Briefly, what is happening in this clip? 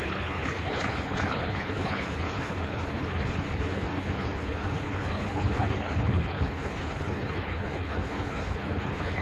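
Outdoor ambience at a cricket ground.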